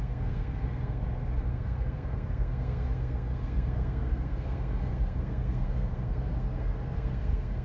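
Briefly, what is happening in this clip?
Road and engine noise inside a moving car at road speed, a dense rush over a steady low drone.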